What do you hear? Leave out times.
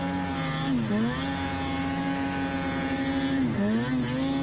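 Ski-Doo Summit 850 snowmobile's naturally aspirated two-stroke twin running hard under load while climbing in deep snow.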